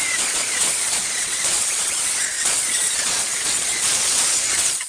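Angle grinder with a cut-off disc cutting through rusted double-skin steel wing panel. It gives a steady, high grinding noise that cuts off about four and a half seconds in.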